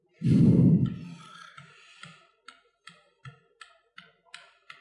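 A loud thump or boom, then a string of evenly spaced sharp clicks, about three a second, each dying away quickly.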